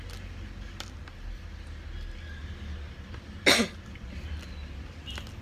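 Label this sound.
cough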